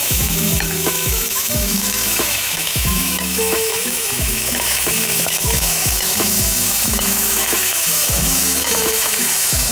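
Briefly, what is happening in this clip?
Chicken breasts sizzling steadily in a hot frying pan after lemon juice has been added, with metal tongs clicking against the pan as pieces are lifted out.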